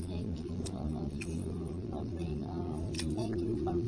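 Steady low rumble of a jet airliner's cabin, with faint passenger voices over it; a steady hum joins about three seconds in.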